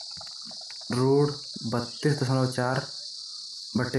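A man's voice reading out a maths question in Hindi, in two spoken phrases, over a steady high-pitched hiss in the background.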